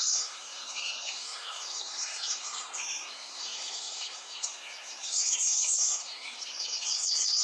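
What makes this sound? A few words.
songbird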